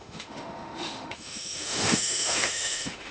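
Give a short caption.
An Entonox (gas and air) demand valve hissing as the patient draws a long breath through its mouthpiece.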